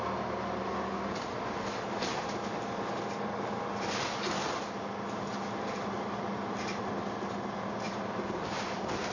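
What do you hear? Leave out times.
Dennis Arrow double-decker bus heard from inside the passenger saloon while under way: the diesel engine and drivetrain running steadily, with frequent clicks and knocks from the bodywork and fittings.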